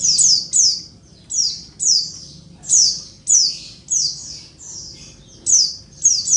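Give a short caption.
Female white-eye (pleci) calling noisily, as if calling for a male.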